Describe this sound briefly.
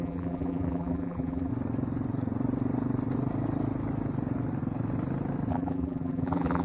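Quad (ATV) engine running steadily at an even pitch while riding.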